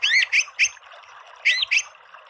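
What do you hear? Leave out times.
White-rumped shama (murai batu) singing: varied whistled phrases.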